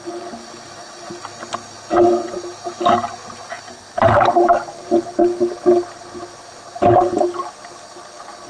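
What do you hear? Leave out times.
Underwater bubbling and gurgling from scuba divers close to the microphone, coming in irregular bursts over a steady low background.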